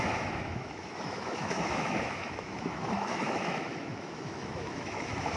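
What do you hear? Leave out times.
Small waves breaking and washing up over a shingle beach of wet, rounded pebbles.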